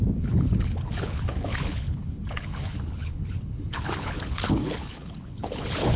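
Steady wind rumble on the microphone, with about four bursts of splashing from a hooked redfish thrashing at the surface.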